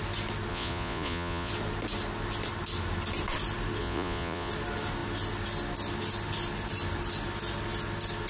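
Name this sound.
knife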